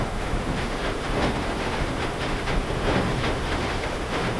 Soundscapes > Indoors
Ambient recording with rain. While recording I stand in the middle of the room and the microphone points on the closes window. Ambience of rain and room tone. Zoom F3 Rode NTG 5
roomtone, rain